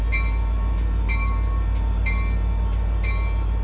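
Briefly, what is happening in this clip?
Caltrain EMD F40PH diesel locomotive rolling past with a bilevel train.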